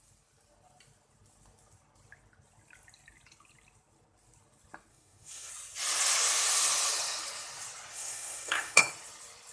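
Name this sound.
sizzling water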